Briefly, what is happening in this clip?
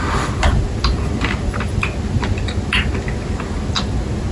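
Sharp, irregular crunches as a sugar-shelled Marabou Non Stop chocolate button is chewed.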